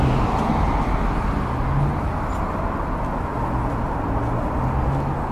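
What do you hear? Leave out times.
Street traffic ambience.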